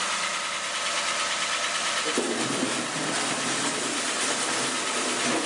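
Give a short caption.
Engine of a small Peugeot 107 / Citroën C1 / Toyota Aygo city car idling steadily on a newly fitted exhaust pipe, now quiet with no exhaust leak or rattle. It is warming up so the exhaust sealing paste can set.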